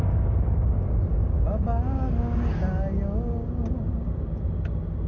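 Heavy low wind rumble on the microphone, with engine and road noise from a moving vehicle. A person's voice rises and falls briefly about halfway through.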